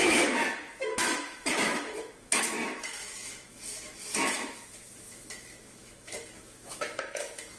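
Upturned bowls scraped and knocked about on a tile floor by a toddler. A loud scraping rush comes first, then a string of sharp knocks and clatters at uneven gaps that grow fewer and quieter.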